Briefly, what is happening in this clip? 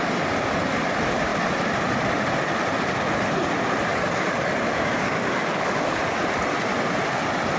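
Sea waves washing onto a sandy beach.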